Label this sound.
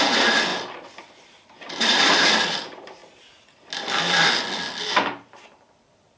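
roller shutter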